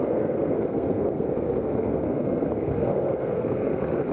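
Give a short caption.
Steady in-flight noise heard from on board a Raptor 1600 FPV model plane: its electric motor and propeller running evenly, mixed with air rushing past.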